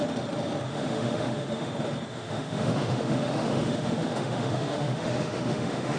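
Hestan gas grill's trellis burners burning, a steady rush of gas flame that gets a little louder about two and a half seconds in.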